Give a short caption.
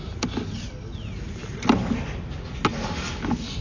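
Sewer inspection camera's push cable being fed down a drain line: scattered sharp clicks and knocks.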